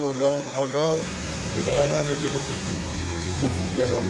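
A motor vehicle's engine running nearby, a low steady hum that comes in about a second in and grows louder through the second half, under a man's speech.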